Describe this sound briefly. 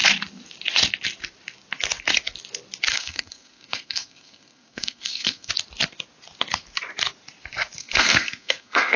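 Soft clay being pulled apart and squeezed by hand, giving irregular crackly tearing sounds and scattered small clicks.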